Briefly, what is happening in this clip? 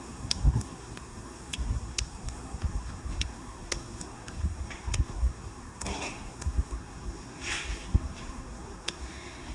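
Light, irregularly spaced clicks from a handheld gate remote being held and its buttons pressed, with low handling bumps and a couple of brief rustles.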